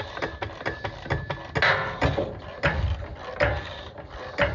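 Metallic clicks and clanks from hand work on a truck wheel being taken off, with a slight ring to them: a quick run of light clicks, then a few sharper knocks spaced out, the loudest about two seconds in.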